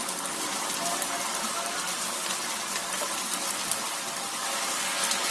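Mutton chukka sizzling in oil on an iron tawa: a steady, faint frying hiss with small crackles. The gravy has cooked down and the dish is nearly done.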